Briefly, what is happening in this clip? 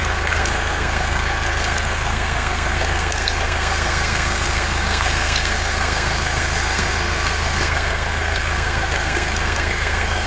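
Small motor and cardboard gearing of a model bucket-wheel trencher running steadily as the wheel digs sand.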